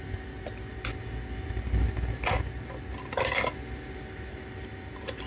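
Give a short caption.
Hard plastic RC car parts clicking and clattering as they are handled and fitted together: a few scattered clicks.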